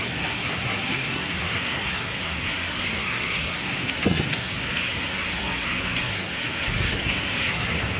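Steady rain falling on a carport roof, with low rumbles of thunder underneath and one short low thump about four seconds in.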